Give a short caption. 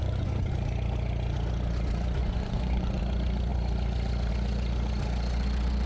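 Farmall M tractor's four-cylinder engine idling steadily, running through the old muffler that is due to be replaced.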